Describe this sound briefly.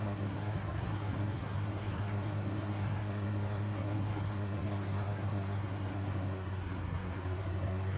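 Heavy diesel engines of a SHANTUI crawler bulldozer and dump trucks at work.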